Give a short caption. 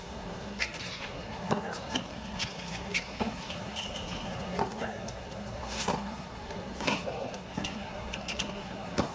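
A hard-court tennis rally.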